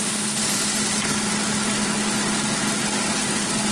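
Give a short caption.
Vegetables frying in an oiled pan, sizzling steadily over a constant low hum.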